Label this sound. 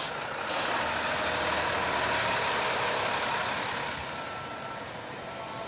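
air hiss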